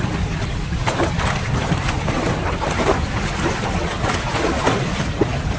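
Floodwater rushing and swirling down a freshly cleared street drain grate, over a low rumble. From about a second in come repeated short splashes as feet and hands move through the shallow water.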